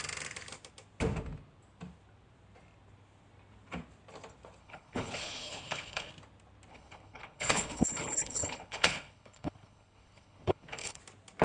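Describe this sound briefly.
Velvet cloth rustling as a blouse hem is folded, pressed and smoothed flat by hand on a wooden work board.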